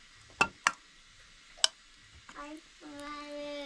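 A metal ladle clinks against a pot three times, the last the loudest, with a short ring, as stew is scooped into a bowl. About two and a half seconds in, a child's voice starts one long held note.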